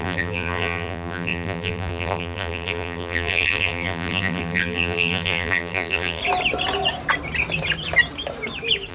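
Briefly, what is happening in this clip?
A flock of young chickens clucking and peeping in short high calls while feeding, with frequent sharp clicks of beaks pecking at the feed dish.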